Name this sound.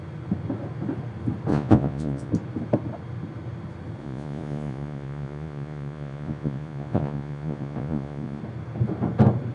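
rumble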